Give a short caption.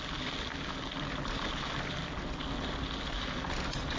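Wind rushing over an action camera's microphone as it moves along a dirt trail, with a steady low rumble. A few sharp clicks and ticks come through.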